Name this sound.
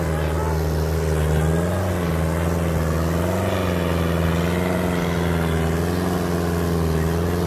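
tractor engine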